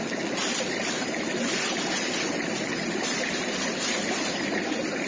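Small muddy stream running with a steady trickle, with a few faint knocks.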